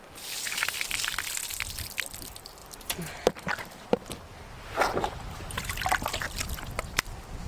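Water splashing out of a rubber boot onto pavement as it is emptied, with sharp knocks and scuffs as the boot and its insole are handled and dropped.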